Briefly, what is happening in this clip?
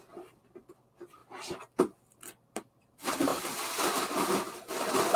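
Snakeskin-print handbag being handled and turned over: rustling and rubbing of the bag and its straps, with scattered light clicks.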